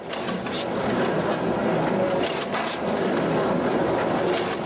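C-Pack VAC 929 net-bagging machine running as it fills onions into mesh bags: a steady mechanical din with irregular clacks and rattles, fading in over the first second.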